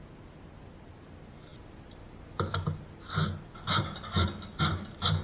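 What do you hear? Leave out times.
1897 Stanley No. 45 combination plane being pushed along the edge of a board.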